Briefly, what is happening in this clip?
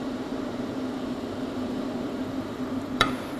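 Aluminum plate set down and handled on a steel welding table.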